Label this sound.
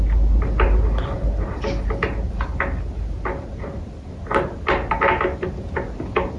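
sewing machine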